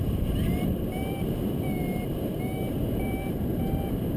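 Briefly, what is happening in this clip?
Wind rushing over the microphone in flight.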